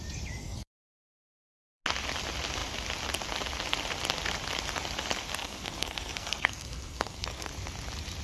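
Rain falling on a waterproof army tarp and bivvy bag: a steady hiss dotted with many sharp individual drop hits. It starts about one and a half seconds in, after a second of complete silence at an edit; before that, faint outdoor ambience.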